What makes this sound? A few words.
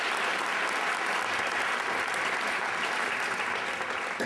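audience applause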